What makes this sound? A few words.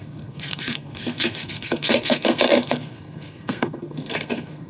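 cordless drill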